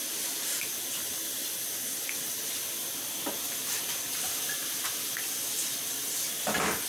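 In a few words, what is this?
kitchen sounds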